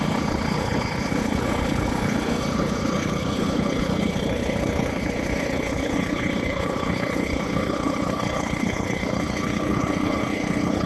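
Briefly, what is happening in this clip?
Block surfacing machine running, its rotating cutter head taking a cut across the deck of a Toyota 3VZ engine block: a steady machine hum with several steady tones.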